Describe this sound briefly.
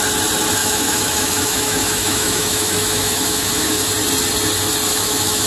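Proto-Trak CNC lathe taking a light single-point ACME threading pass on a 4140 steel bar, with the coolant mist sprayer hissing steadily over the machine's hum.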